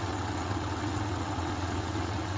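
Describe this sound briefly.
Kubota ARN327 rice combine harvester running steadily under load with a constant low engine drone.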